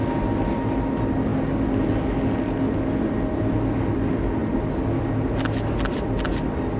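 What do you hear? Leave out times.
A distant train running along a viaduct across a valley makes a steady mechanical hum.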